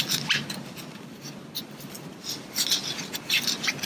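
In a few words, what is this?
crochet hook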